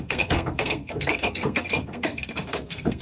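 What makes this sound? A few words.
hand tools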